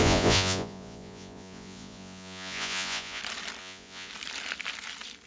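A suitcase packed with paper banknotes bursts open with a rapid crackling burst lasting about a second. Lighter papery crinkling and rustling follows as the notes flutter down, over a low steady hum.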